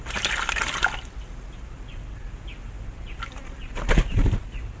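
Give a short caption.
A white-naped jay bathing in a shallow pool of water.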